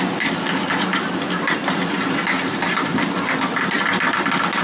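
Plastic spatula stirring thick besan batter in a glass bowl: faint, irregular clicks and scrapes against the glass, coming faster over the last second or so.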